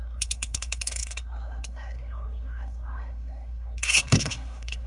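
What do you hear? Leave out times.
Beyblade spinning tops launched into a plastic stadium.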